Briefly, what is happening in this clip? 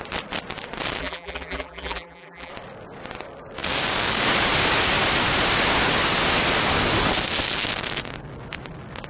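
Military jet flying past overhead.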